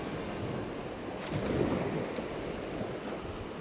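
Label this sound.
ocean waves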